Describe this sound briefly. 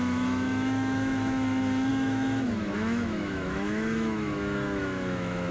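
Snowmobile engine running under throttle.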